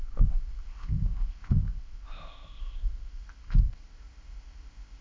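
Handling noise on a fishing boat: four dull thumps and knocks, with a brief higher squeak near the middle.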